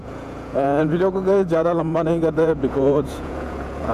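A man talking over the steady low drone of a sport motorcycle ridden at moderate speed, with wind noise on the microphone. The engine and wind noise stand alone briefly at the start and again near the end.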